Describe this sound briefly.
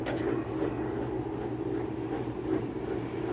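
Mabe top-load washing machine running on a test run after its wash basket was reinstalled: a steady motor hum and rumble, with a few light clicks.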